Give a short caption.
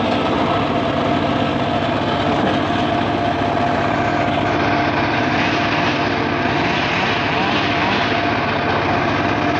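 Homemade engine-driven circular sawmill running steadily as a log is fed along its carriage into the blade.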